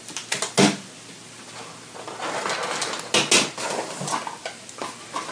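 Packaging being handled on a wooden table: a sharp tap a little under half a second in, then rustling with two quick clicks near the middle and a few light ticks as items are taken out of a cardboard box.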